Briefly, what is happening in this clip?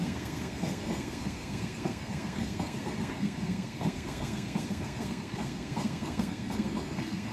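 Empty flat wagons of a Ro-Ro freight train rolling past, a steady rumble of wheels on the rails with faint clicks over the rail joints.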